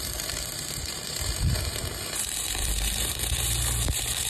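Electric arc welding: the arc crackling and sizzling steadily as a steel rebar strip is welded onto the worn edge of an excavator's track frame, with a couple of brief low thumps.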